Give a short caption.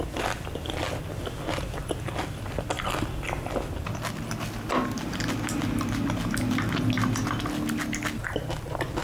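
Close-miked eating of pani puri: a loud crunch as a whole crisp puri shell is bitten.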